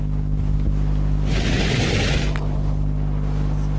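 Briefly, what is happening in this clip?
Steady low electrical hum.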